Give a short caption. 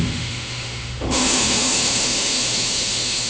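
Automated fabric-roll storage and loading machine running with a steady low hum and a couple of light clunks.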